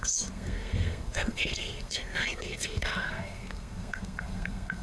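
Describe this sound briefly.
Soft close-miked whispering with wet mouth sounds and sharp tongue clicks, ending in a quick, even run of about seven tongue clicks.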